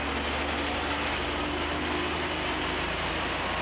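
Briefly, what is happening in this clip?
Diesel trucks and truck-and-trailer rigs driving past on a busy road, their engines running over tyre and traffic noise.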